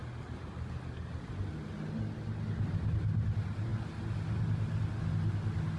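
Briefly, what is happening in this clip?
Motorboat engine running steadily under way, over the hiss of the churning wake and wind.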